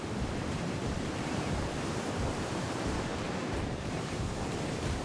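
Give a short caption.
Water rushing along the hull of a racing sailing yacht under way, with wind buffeting the microphone as a steady loud rush.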